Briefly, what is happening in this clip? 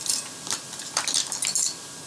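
Makeup products clicking and clinking against one another as hands feel through a pile of them in search of the next item.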